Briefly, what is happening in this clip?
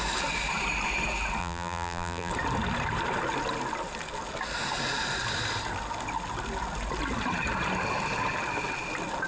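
Scuba diver breathing underwater through a regulator.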